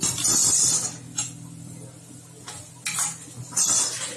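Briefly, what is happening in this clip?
Perforated steel spatula pressing and tapping a paratha against a hot iron tawa: several separate metal-on-griddle scrapes and clinks.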